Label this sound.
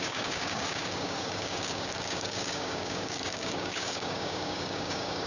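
plastic bag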